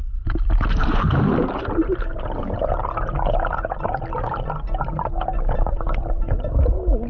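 Water sloshing and gurgling as the microphone goes under the spring's surface about half a second in. Then the muffled crackle and bubbling of water heard from underwater, with a faint steady hum.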